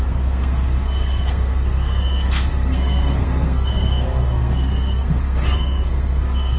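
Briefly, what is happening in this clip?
Volvo D10A-285 diesel engine of a double-decker bus idling steadily, heard from inside the bus.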